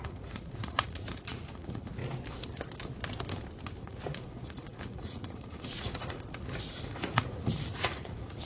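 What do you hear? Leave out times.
Burning firewood crackling, with irregular small pops and snaps over a low steady hiss.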